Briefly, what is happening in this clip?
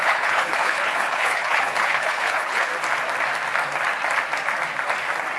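Large audience applauding.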